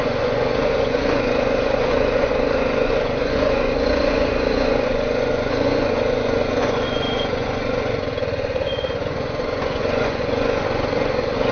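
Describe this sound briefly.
BMW G 310 GS single-cylinder engine running as the bike is ridden over a rough dirt track.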